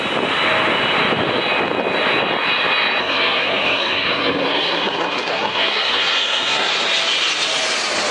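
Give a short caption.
Boeing 777F cargo jet's twin GE90 turbofans on landing approach, passing low directly overhead: steady loud jet noise with high whining fan tones.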